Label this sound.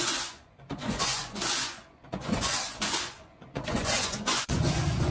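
machinery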